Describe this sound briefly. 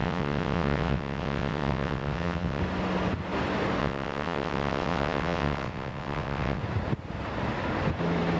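Road and wind noise from inside a moving vehicle driving on fresh asphalt, with a steady low hum that shifts to a different pitch a few times.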